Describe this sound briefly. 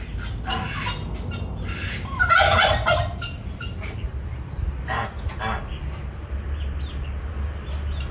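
Domestic fowl calling.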